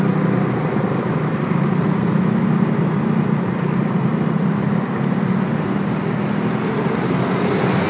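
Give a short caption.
Steady road traffic on a busy multi-lane city avenue: the continuous rumble of car engines and hiss of tyres.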